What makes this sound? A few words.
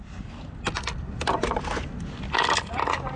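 impact wrench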